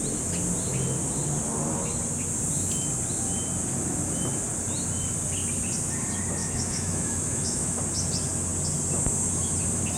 Soundscapes > Urban
250822 2937 PH Calm morning in a Filipino suburb
Calm morning in a Filipino suburb. I made this recording during a calm morning, from the terrace of a house located at Santa Monica Heights, which is a costal residential area near Calapan city (oriental Mindoro, Philippines). One can hear cicadas, roosters and dogs barking in the distance, birds chirping, some distant traffic, and few human activities in the surroundings. Recorded in August 2025 with an Olympus LS-P4 and a Rode Stereo videomic X (SVMX). Fade in/out applied in Audacity.
chirping, day, barking, traffic, morning, dogs, general-noise